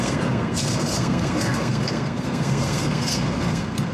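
Steady low rumble and hiss inside a Shinkansen bullet train's cabin as the train rolls slowly alongside a station platform.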